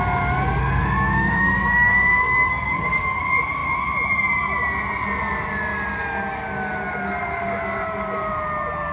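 Wail siren of a fire truck and ambulance running on an emergency call, the pitch sweeping slowly down, up to a peak about three and a half seconds in, then down again. The siren fades as the vehicles pull away.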